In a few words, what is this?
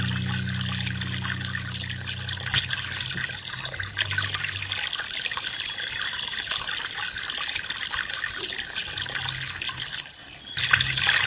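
water stream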